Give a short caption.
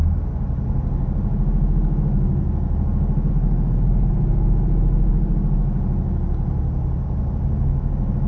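A 2019 Ford Mustang GT's 5.0-litre V8, stationary in Park, revved in steps and held at each one, climbing toward about 3,000 rpm. This is a step-rev data-logging test of its E85 tune.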